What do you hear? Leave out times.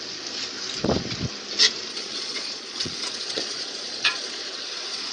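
Metal spatula stirring sliced jengkol in a thick chilli paste in a metal wok, with several scraping knocks against the pan over a steady sizzle of frying.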